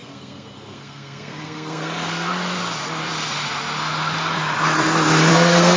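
A car's engine running hard as it approaches at speed on a sprint course, growing steadily louder. There is a brief break in the engine note about three seconds in, and it is loudest near the end as the car slides past on wet asphalt.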